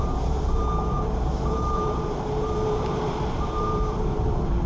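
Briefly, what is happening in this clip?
New Holland L230 skid steer's diesel engine running under load while working stone.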